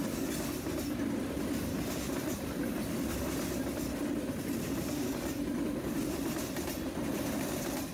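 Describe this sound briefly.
Freight train's covered hopper and tank cars rolling past, a steady rumble of steel wheels on rail with frequent clicks and clacks from the wheel sets.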